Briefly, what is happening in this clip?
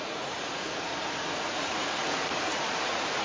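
Steady rushing noise of building ventilation or air conditioning, with a faint hum underneath.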